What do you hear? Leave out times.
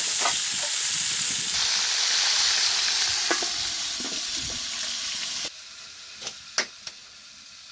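Chicken feet sizzling as they fry in a wide metal pan, with a metal spatula clinking and scraping against the pan as they are stirred.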